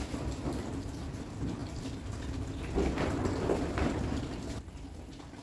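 Rainwater dripping and running off the roof and gutter, splashing down around a bucket that is collecting it. The sound swells a few times in the middle and gets a little quieter about four and a half seconds in.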